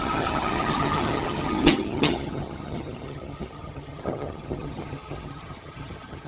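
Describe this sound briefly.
Transport for Wales Class 158 diesel multiple unit pulling out and passing close by.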